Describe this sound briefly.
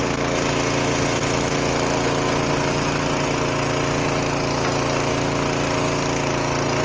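Small engine driving the brine sprayer's pump, running steadily at idle, while the electric hose reel winds the hose back in.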